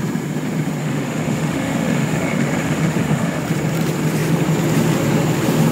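Outboard motor of a small river tour boat running steadily, a low even hum.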